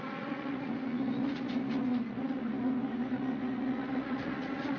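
Rally car engine heard from inside the car, held at high revs on a special stage. The note sags slightly about two seconds in and then holds steady. A few brief rattles come through around one and a half and four and a half seconds in.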